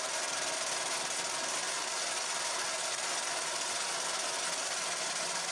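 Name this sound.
lathe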